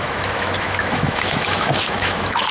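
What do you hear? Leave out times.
Small boat moving over calm lake water: water trickling and lapping at the hull.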